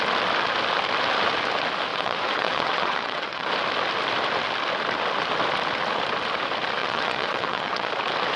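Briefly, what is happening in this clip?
Heavy rain falling steadily.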